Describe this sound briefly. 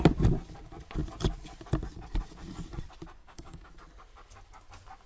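Dog panting rapidly and noisily, close by.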